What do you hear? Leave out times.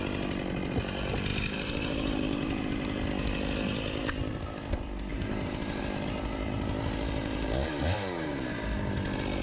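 Two-stroke chainsaw running and cutting wood, its engine pitch wavering as it works.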